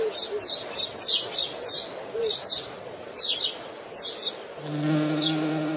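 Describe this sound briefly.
A small bird chirping over and over.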